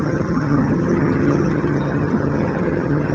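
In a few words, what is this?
background noise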